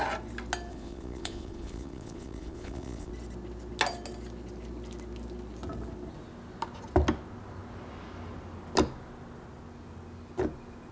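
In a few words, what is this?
kitchenware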